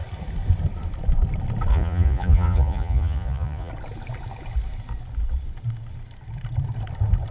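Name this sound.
underwater noise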